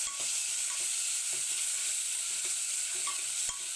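Freshly added chopped tomato sizzling with onion and green chillies in hot coconut oil, with a metal spoon stirring and clicking against the pot now and then.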